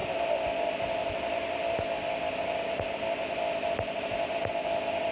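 A steady droning hum over a hiss. From about two seconds in, sharp clicks or knocks come roughly once a second.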